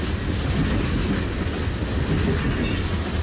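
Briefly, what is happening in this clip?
Freight train of tank cars rolling past: a steady heavy rumble with the clatter of wheels over rail joints, and a thin high wheel squeal now and then.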